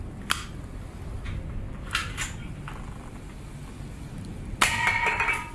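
Sharp mechanical clicks from a restored spring toy pistol being worked in the hand: one click under half a second in, two close together about halfway, then a quick cluster of clicks with a brief metallic ring about four and a half seconds in.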